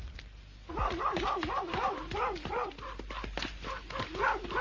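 Dogs yelping and whining in a steady run of calls starting about half a second in, their pitch rising and falling about three times a second, with sharp clicks scattered through.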